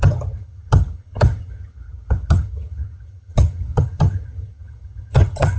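Computer keyboard keys pressed in irregular single strokes, a few a second, with a quicker run of keystrokes near the end.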